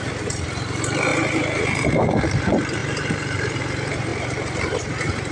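Motorcycle engine running at low speed while riding along. There are brief louder noises about one and a half seconds in and again near the end.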